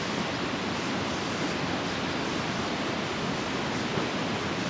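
Steady, even rushing noise with no distinct events, an unchanging outdoor background hiss.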